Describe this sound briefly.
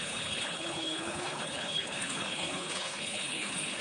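A long stream of Vespa scooters riding past, their small engines running together in a dense, steady din, with scooter horns beeping now and then.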